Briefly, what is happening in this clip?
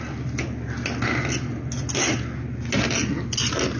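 Two metal forks shredding slow-cooked barbacoa meat on a clear glass cutting board.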